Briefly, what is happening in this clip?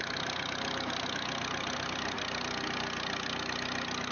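Fordson Standard tractor's four-cylinder side-valve petrol-paraffin engine running steadily while it pulls a trailed plough through stubble.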